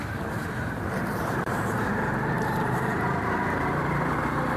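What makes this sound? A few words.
engine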